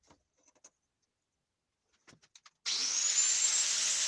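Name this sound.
angle grinder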